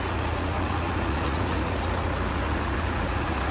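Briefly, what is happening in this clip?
A VW Crafter 2.5 TDI five-cylinder diesel engine being started after its timing belt and water pump were replaced.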